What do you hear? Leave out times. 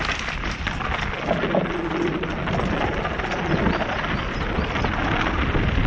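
Wind rushing over a helmet-mounted camera's microphone while a downhill mountain bike rattles and its tyres rumble over a rough dirt trail at speed.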